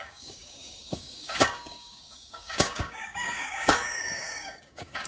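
Firewood being split with a hand-operated lever-arm splitter: three sharp cracks of the blade striking the wood, about a second apart, with a rooster crowing faintly in the background.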